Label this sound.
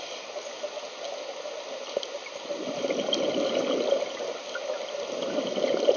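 scuba bubbles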